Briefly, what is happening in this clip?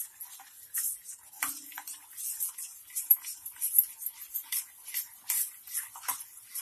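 A spoon stirring thick gram-flour (besan) batter in a steel bowl.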